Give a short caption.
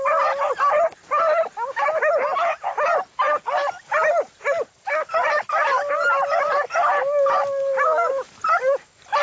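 Pack of beagles baying as they run a rabbit's track.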